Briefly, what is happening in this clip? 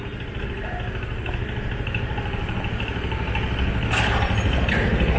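A motor scooter passing close alongside.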